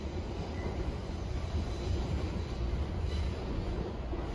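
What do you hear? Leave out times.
An R62A subway train running along the track, heard from on board: a steady running noise with wheels clicking over the rail joints.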